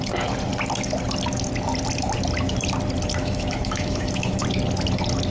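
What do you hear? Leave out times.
Green-tinted flush water and old coolant draining in a thin stream from a 2008 Yamaha YZF-R6's engine drain plug, trickling and dripping into a drain pan, with many small irregular drips and splashes. The green tint marks old coolant still being flushed out of the cooling system.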